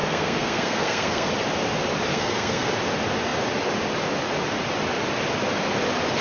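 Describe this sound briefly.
Ocean surf, waves breaking and washing up the beach in a steady, unbroken rush.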